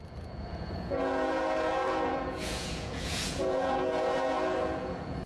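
Locomotive air horn sounding two long blasts over the low rumble of a train, with a short hiss between the blasts; the sound cuts off suddenly near the end.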